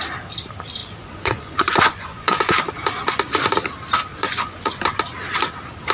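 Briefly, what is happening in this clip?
Footsteps crunching irregularly on rock and grit.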